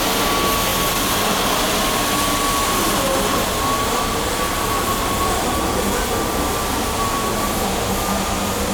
Japonia, Chiba-ken, Narita-shi, 成田国際空港 Terminal - floor polishing
cleaning crew is washing and polishing the floor in the terminal. (roland r-07)
6 October 2018, ~23:00